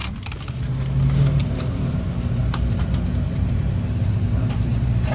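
Scattered light clicks and taps over a steady low hum, typical of a phone camera being handled and carried past shop shelves.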